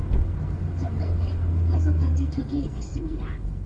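Low engine and road drone inside the cabin of a Chevrolet Aveo 1.6 hatchback, dropping away a little past halfway as the car brakes hard, with a short thump near the start.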